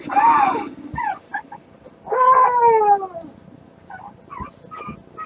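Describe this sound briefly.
Pet dogs whining and yipping in a string of short high calls.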